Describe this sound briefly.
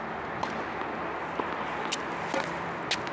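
Tennis balls being struck by rackets and bouncing on a hard court: a string of sharp pops.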